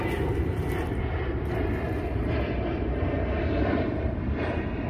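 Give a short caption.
Airplane engine noise: a steady low drone.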